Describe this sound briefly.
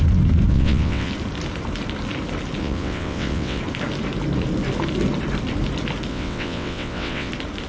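Steady rain falling.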